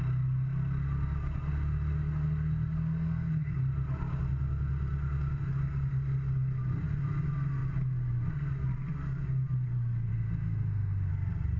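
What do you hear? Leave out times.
Moto Guzzi Le Mans II's air-cooled transverse V-twin under way on the road, with the engine note rising and falling as the throttle opens and closes.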